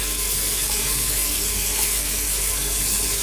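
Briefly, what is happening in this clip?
Rice frying and sizzling in an aluminium pressure cooker as it is stirred and roasted with a wooden spatula. The steady sizzle is broken by scattered knocks of the spatula against the pot.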